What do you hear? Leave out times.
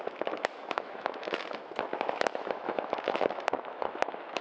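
New Year's fireworks and firecrackers going off densely and continuously: a rapid, overlapping crackle of bangs and pops, with a faint whistle now and then.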